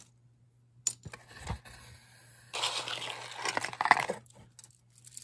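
Costume jewelry being rummaged through by hand: scattered clicks of metal pieces and beads knocking together, then a denser stretch of rustling and clattering between about two and four seconds in.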